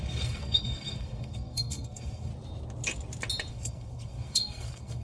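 Metal hose clamps clinking and jingling as they are handled and fitted around a driveshaft: a scattering of light metallic clicks with a brief ring, over a steady low rumble.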